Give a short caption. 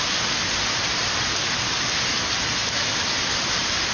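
Waterfall: a steady, unbroken rush of falling water with no change in level.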